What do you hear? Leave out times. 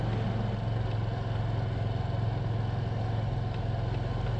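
Motorcycle engine running at low speed, its pitch rising and falling with the throttle.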